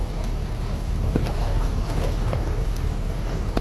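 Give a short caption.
Floodwater sloshing and splashing as someone moves through a flooded street, over a steady low rumble, with a few sharper splashes here and there.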